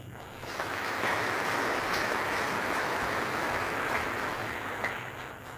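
Audience in a large hall applauding. The clapping swells in about half a second in, holds steady, and fades just before the end.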